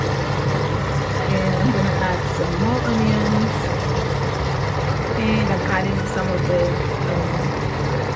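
Meat and onions sizzling steadily in hot oil in an open stovetop pressure cooker.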